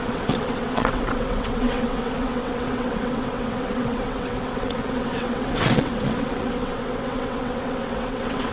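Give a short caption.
A honey bee swarm buzzing, a steady dense hum of many bees, as the swarm is shaken off a cut branch into a nucleus box. A few short knocks and rustles of twigs come through the hum.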